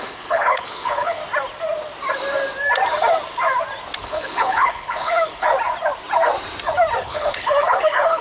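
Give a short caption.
A pack of hunting dogs baying and yelping in chorus as they run the hillside, many short overlapping calls with no pause.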